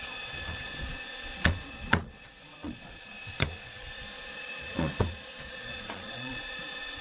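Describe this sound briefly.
A meat cleaver chopping through fish on a cutting board: a series of irregular hard knocks.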